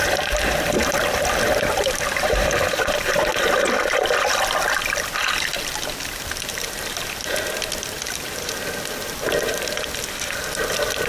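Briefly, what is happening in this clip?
Underwater sound picked up by a camera held below the surface while snorkeling.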